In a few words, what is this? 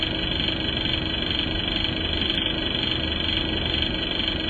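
hiss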